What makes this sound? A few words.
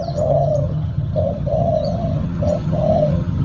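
dove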